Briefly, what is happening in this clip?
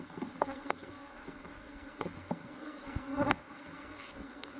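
Honey bees buzzing in a steady hum around an opened, crowded hive, with scattered sharp clicks and knocks.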